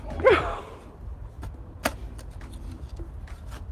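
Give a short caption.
Metal garden spade digging into and tossing loose soil, with a few sharp scrapes and knocks.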